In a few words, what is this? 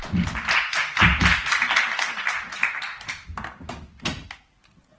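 applause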